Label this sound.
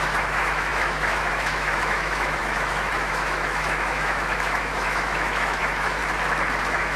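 audience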